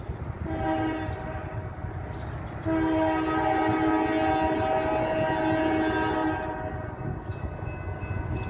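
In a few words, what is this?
train horn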